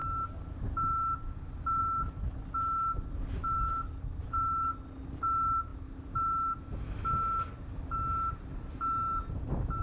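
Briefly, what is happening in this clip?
Backup alarm beeping at a steady, even pace over a diesel engine running: heavy equipment moving in reverse.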